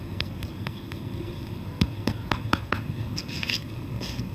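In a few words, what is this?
pencil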